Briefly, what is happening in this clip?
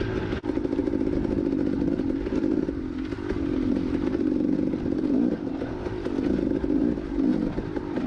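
Dirt bike engine heard close up while riding, its pitch rising and falling as the throttle is worked on and off.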